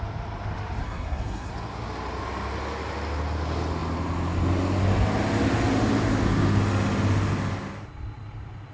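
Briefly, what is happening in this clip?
Diesel fire engine running with a steady low hum.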